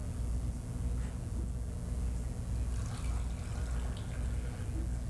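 A loud, low hum that pulses steadily about twice a second, with a few faint, brief higher sounds around the middle.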